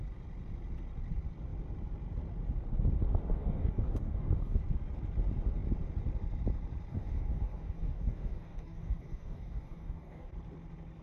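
Muffled rumble and sloshing of water heard through a camera held under water. It surges loudest through the middle, with scattered knocks, and a steady low hum runs through the second half.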